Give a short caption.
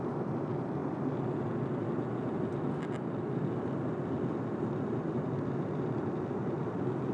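Steady cabin noise of an aeroplane in flight, an even rushing hum heard from inside the cabin, with a few faint ticks.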